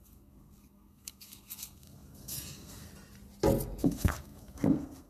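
Handling noise: a few sharp knocks and thumps about three to four and a half seconds in, with one more near the end, as parts and the recording phone are handled.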